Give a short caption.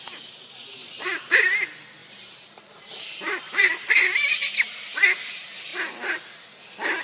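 Macaques calling: a run of short, high-pitched calls in quick, irregular bunches, sometimes several close together.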